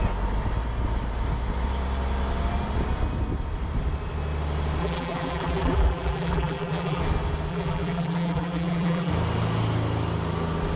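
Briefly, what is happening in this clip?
Heavy truck's diesel engine running steadily at low speed.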